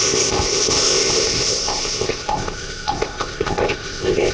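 Sliced onions sizzling as they deep-fry on high flame in hot mustard oil in an aluminium pot. A metal ladle stirs them, scraping and clicking against the pot, with several short ringing clinks.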